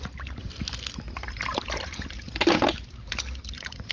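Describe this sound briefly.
Hands sloshing and splashing in shallow muddy stream water while feeling along the bottom for snails.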